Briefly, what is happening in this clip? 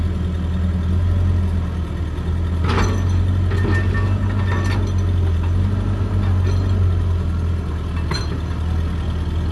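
Hydraulic excavator's diesel engine running steadily with a low hum, with a few sharp knocks scattered through it.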